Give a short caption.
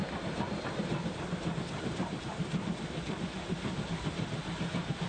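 Victorian Railways steam locomotives A2 986 and K153 working hard up a steep grade: a fast, steady beat of exhaust chuffs with hissing steam and the carriages' wheels clattering.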